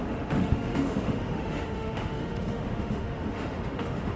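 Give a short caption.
Class 66 diesel freight locomotive's two-stroke V12 engine working hard as it passes.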